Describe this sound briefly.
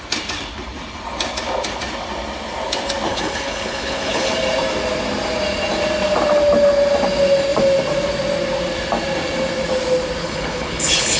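Class 390 Pendolino electric train rolling past on the rails.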